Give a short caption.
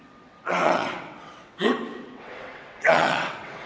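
A man's hard, gasping breaths as he strains through dumbbell hammer curls, one forceful breath per rep.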